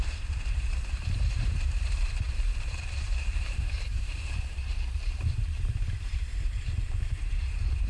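Wind buffeting a pole-mounted action camera's microphone as a low, gusting rumble, over the steady hiss of a snowboard sliding across fresh snow.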